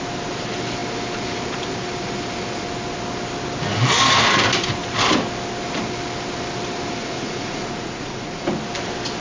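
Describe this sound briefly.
Metal bar clamps being positioned and tightened.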